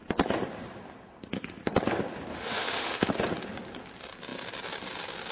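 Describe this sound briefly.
Vendetta Cat 3 combination Roman candle by Brothers Pyrotechnics firing.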